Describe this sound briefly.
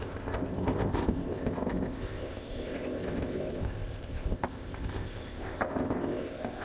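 Mountain bike riding a dirt singletrack: wind buffeting the microphone over the rumble of the tyres on the trail, with scattered clicks and rattles from the bike over bumps.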